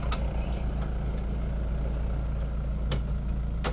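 Light truck engine idling steadily with a low hum, with a few sharp knocks, the loudest near the end.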